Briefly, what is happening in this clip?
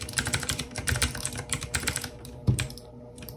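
E-Element Z-88 mechanical keyboard with clicky blue switches, typed on quickly and irregularly.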